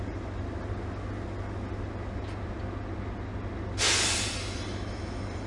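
Steady low drone of an idling M62 diesel locomotive. About three and a half seconds in comes a sudden loud burst of compressed air hissing that fades over about a second, followed by a short click: air from the brake line as the locomotive is coupled to its train.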